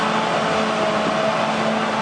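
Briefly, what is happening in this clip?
Claas Jaguar 970 self-propelled forage harvester working under load, chopping standing wheat for silage, with a tractor running alongside. The sound is a steady machinery drone with a few steady whining tones over it.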